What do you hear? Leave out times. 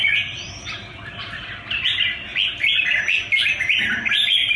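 Several caged red-whiskered bulbuls singing at once, in overlapping phrases of bright, rapid chirps with short gaps between them.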